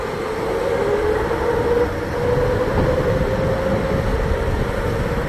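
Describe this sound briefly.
Electric go-kart motor whining at speed from the driver's seat over the rumble of the kart on the track, the whine rising and falling in pitch with the throttle through the corners.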